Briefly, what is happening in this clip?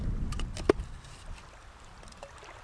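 Knife being batoned through small sticks of damp firewood with a wooden baton to split kindling.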